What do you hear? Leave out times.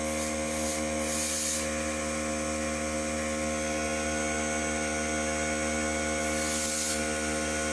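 Small electric power tool running at a constant speed while sanding smooth a seal surface inside an automatic transmission's clutch drum. It gives a steady hum.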